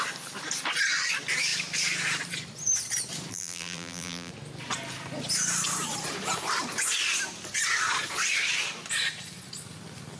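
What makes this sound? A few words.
monkey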